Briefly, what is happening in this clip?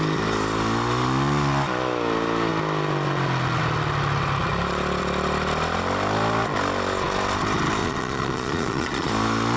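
Yamaha YZ450F single-cylinder four-stroke supermoto engine, heard close up from the bike. Its revs rise and fall over and over as it accelerates and backs off around a track, with step changes between gears.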